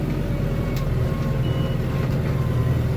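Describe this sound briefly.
New Holland TS6020 tractor's diesel engine running steadily under load while pulling a corn planter, heard from inside the cab.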